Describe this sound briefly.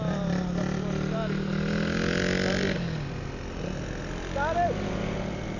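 Single-cylinder engine of a KTM Duke motorcycle running at low road speed.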